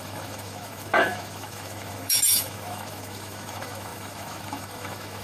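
Fish curry simmering in a pan with a faint sizzle while a silicone spatula stirs it. A short soft knock about a second in, then a sharp metallic clink, the loudest sound, about two seconds in.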